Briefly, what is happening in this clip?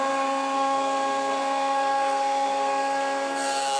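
Jointer running.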